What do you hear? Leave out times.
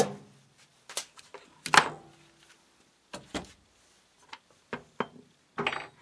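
Metal power-scraper parts and tools knocking on a wooden workbench while being handled: about six sharp knocks.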